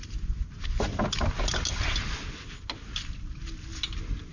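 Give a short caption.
Sharp metallic clicks and clinks of pliers working the small pins and clips of new brake shoes on a Honda Big Red 300's drum brake backing plate, a handful of separate clicks over a steady low rumble.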